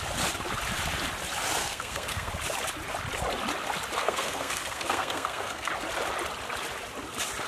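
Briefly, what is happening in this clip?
Shallow water sloshing and splashing as several people wade and haul a fishing net through it, with many small splashes.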